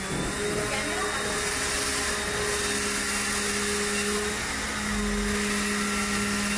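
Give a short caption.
Small electric ducted fan on a homemade model hovercraft, running with a steady whine.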